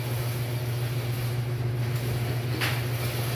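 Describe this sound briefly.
Kick scooter rolling on a concrete floor.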